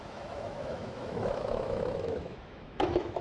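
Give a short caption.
Skateboard sounds over a steady hiss of wheels rolling on hard ground.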